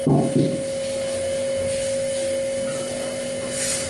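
A wooden rolling pin knocks twice on a wooden rolling board near the start as a paratha is rolled out. A steady low hum runs underneath.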